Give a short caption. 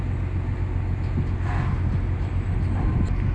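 Steady low rumble of heavy diesel engines running.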